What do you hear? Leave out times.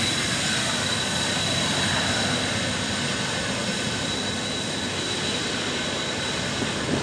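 A heavy loaded coal train climbing a grade: the steady rumble and clatter of loaded coal hopper wagons rolling past, under the diesel locomotives working hard at the head of the train.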